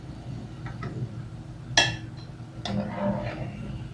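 Wire spider skimmer clinking against the metal pan and plate while fried Oreos are lifted from the oil: a few light taps and one sharp, ringing clink about two seconds in.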